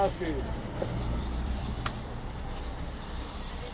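Steady low hum of a minibus engine heard from inside the cabin, with a voice briefly at the start.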